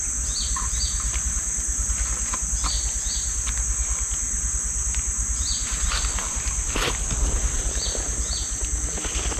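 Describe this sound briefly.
Steady high-pitched insect drone.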